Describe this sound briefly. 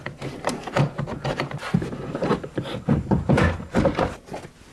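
Plastic interior trim panels of a Toyota FJ Cruiser being pushed and clipped back into place: a string of sharp knocks, thunks and snapping clips.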